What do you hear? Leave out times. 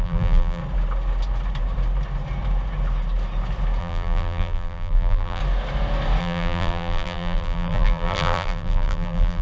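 1998 Subaru 2.5 RS rally car driven hard on a gravel stage.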